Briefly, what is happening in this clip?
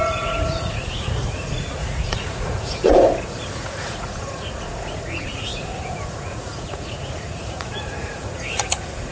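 Kadaknath chickens calling.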